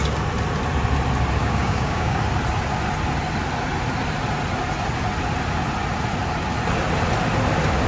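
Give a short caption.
Steady low rumble of a vehicle in motion.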